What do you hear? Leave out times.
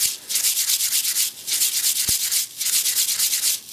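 A turned elm egg rubbed by hand on an abrasive pad.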